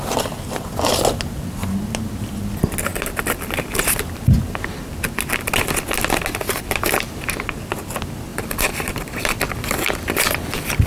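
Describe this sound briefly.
Crinkling and rustling of a plastic Lego Minifigures blind-bag packet being handled and opened, with quick crackly clicks and a few soft knocks.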